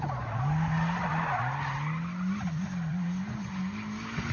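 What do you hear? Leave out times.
Turbocharged Chevrolet Chevette drifting, its engine revving up and down over and over as the throttle is worked.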